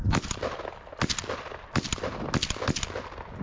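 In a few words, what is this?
gunshot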